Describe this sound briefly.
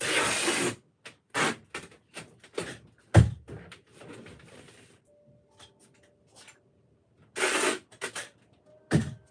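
Hand work at a packing bench: a run of short rasping noise bursts.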